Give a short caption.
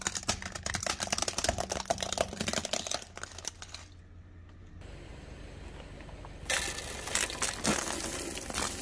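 A car tyre rolling over and crushing plastic objects.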